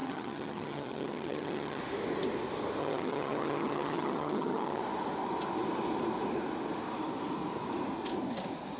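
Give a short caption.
Steady rushing noise of riding a bicycle beside a road: wind on the microphone mixed with passing car traffic.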